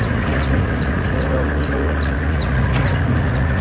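SUV engine running with a low, steady rumble as it tows a loaded boat trailer forward, with a high chirp repeating about two to three times a second over it and a brief click near the end.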